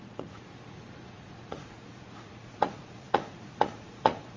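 Chef's knife chopping bacon on a plastic cutting board: a few light taps, then five sharp knocks about two a second in the second half. A steady low hum runs underneath.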